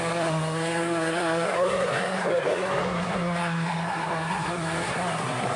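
Several small hatchback race cars running together round a tarmac oval, their engines making overlapping tones that shift slowly up and down in pitch.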